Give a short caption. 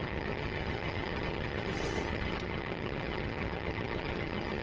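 Diesel engine of a John Deere tractor running steadily close by while its front loader lifts a hanging load.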